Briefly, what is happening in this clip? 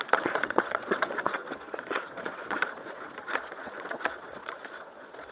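Footsteps, clothing rustle and the rattle of a player's airsoft kit while walking, with irregular clicks and knocks.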